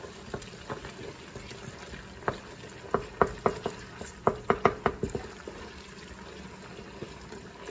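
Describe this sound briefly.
Onions and garlic frying in olive oil sizzle steadily in a stainless steel pot while a wooden spoon stirs tomato paste into them. The spoon knocks irregularly against the pot.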